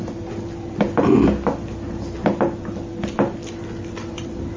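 Close-miked mouth sounds of a man eating rice and curry by hand: wet smacks and clicks of chewing in short clusters, about a second in, around two and a half seconds and around three and a half seconds, over a faint steady hum.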